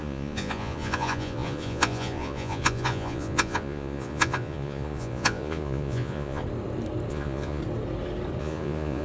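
Kitchen knife slicing through a cucumber and knocking on the cutting board, sharp single knocks at uneven spacing about once a second, thinning out in the second half.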